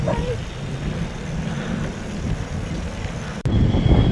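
Wind rumbling on the camera's microphone, with road noise, while riding a mountain bike at speed. The sound cuts abruptly about three and a half seconds in, and the low rumble is louder after the cut.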